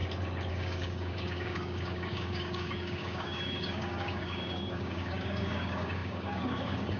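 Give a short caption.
Water running through an Enagic LeveLuk Jr IV water ionizer over a steady low hum while its modes are switched.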